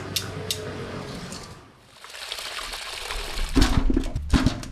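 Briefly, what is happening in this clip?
A wire-mesh frying strainer full of fried sesame balls is shaken over a wok of oil.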